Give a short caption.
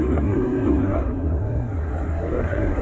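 Enduro motorcycle engine at race pace, revving up and down as the rider works the throttle through the turns of a dirt track.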